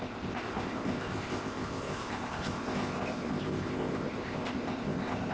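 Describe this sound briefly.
R46 subway train pulling out of the station.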